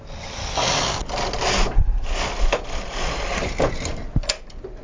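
Carriage of a single-bed knitting machine pushed across the needle bed to knit one row: a rasping slide lasting about three and a half seconds, followed by a few clicks.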